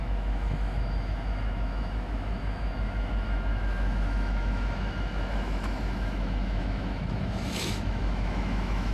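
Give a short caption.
M62 diesel locomotive's two-stroke V12 engine working hard as it starts a loaded coal train.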